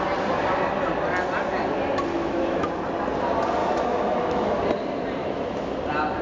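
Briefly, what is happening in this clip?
Badminton rackets striking shuttlecocks in rallies on several courts, sharp cracks at irregular intervals, echoing in a large hall over a steady babble of players' voices.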